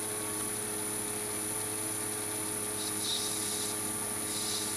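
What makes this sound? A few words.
lathe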